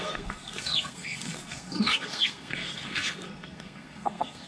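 Young backyard chickens peeping: a handful of short, high chirps that fall in pitch, about one a second, with a brief knock near the end.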